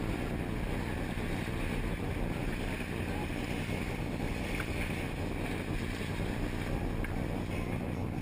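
Steady rush of wind and water aboard a sailing catamaran under way, with wind buffeting the microphone.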